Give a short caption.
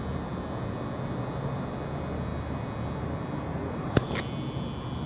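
Permanent-makeup machine pen running with a steady high buzz as its needle draws fine hairstroke lines.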